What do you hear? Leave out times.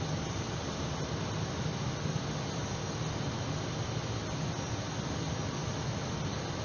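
Airbus A319 flight deck on final approach in landing configuration with flaps full: a steady low rush of airflow and engine noise. A thin high whine comes and goes above it.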